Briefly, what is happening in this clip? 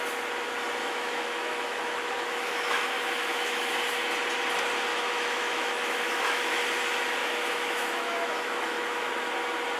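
Steam locomotive C61 20 and its 12-series coaches standing at the platform.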